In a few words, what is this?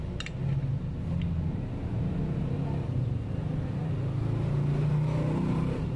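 vehicle engine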